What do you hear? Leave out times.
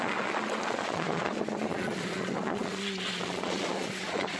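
Strong dust-storm (haboob) wind buffeting the microphone, a dense rushing noise that surges and eases, with a low steady tone underneath that shifts pitch a couple of times.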